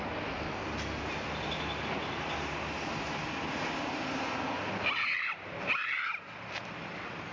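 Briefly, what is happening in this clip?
Steady outdoor hiss of street ambience on a home video camera's microphone.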